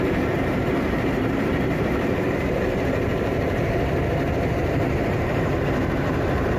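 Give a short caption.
A GE U18C diesel-electric locomotive's V8 7FDL diesel engine idling steadily, heard close alongside, with a few faint steady tones over the rumble.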